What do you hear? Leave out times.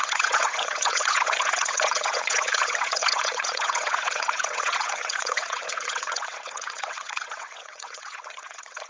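Running water trickling and splashing in a steady stream.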